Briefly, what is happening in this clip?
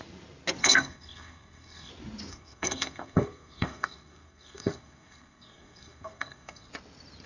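Scattered sharp metallic clicks and taps of a socket and wrench on the rocker arms and injector adjusting screws of a Caterpillar 950F engine.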